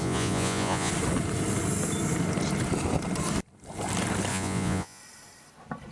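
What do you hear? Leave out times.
Steady, loud rushing noise with a low hum at an ice dive hole as a diver surfaces.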